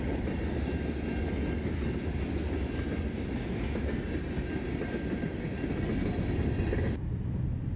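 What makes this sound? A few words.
freight train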